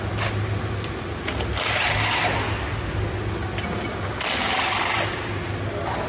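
Cordless drill-driver run in two short bursts, each under a second, about two and four and a half seconds in, driving bolts on the engine, with a few small clicks of handling in between.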